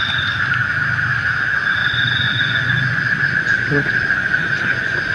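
Night insects, crickets or similar, droning steadily, with a higher trill that comes in twice for about a second.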